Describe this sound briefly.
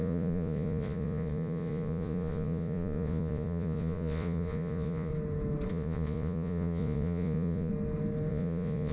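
Ford Focus rally car's 1.6-litre four-cylinder engine heard from inside the cabin, revving hard.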